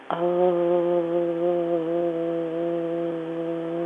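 A woman's low, steady 'aaah' sung on one long exhale through a half-open mouth. It starts about a third of a second in and is held without a break. It is a prenatal breathing exercise: the low sound from the belly lengthens the out-breath to relax the muscles and ease contractions.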